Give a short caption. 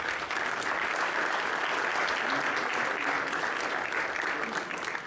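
Audience applauding.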